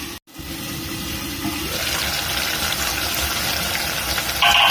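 Ker sangri sabzi sizzling steadily in a steel pot on a gas stove. A short metallic clink of a utensil against the steel pot comes near the end.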